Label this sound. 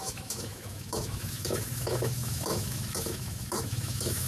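frying pan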